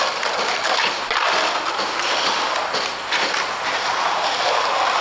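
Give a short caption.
Skateboard rolling on concrete, the wheels giving a steady hiss, with a few sharp clacks of the board.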